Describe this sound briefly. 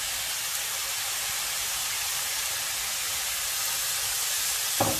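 Shredded cabbage, carrot and mushrooms sizzling steadily in a hot oiled pan as they are stir-fried, with a wooden spatula scraping and knocking against the pan now and then.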